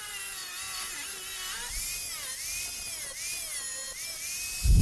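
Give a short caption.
Angle grinder grinding facets onto a steel demolition chisel, its motor whine repeatedly dipping in pitch as the disc bites and rising again when eased off, over a gritty grinding hiss.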